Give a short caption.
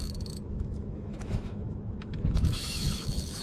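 Spinning reel being cranked to bring in a hooked fish, its gears and line making a scraping mechanical whirr that comes and goes, over a low rumble.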